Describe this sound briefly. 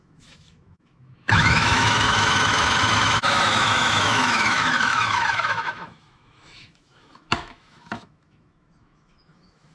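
Electric food processor chopping onion, garlic, parsley and dill.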